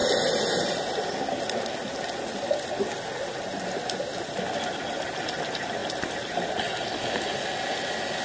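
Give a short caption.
A scuba diver breathing through a regulator underwater.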